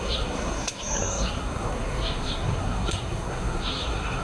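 Small birds chirping, with short repeated chirps and a pair of arching whistles about a second in. Two sharp snips of small bonsai scissors cutting elm shoots stand out, one about a second in and one about three seconds in.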